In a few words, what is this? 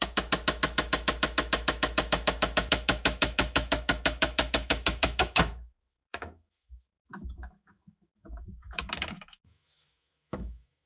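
hand tool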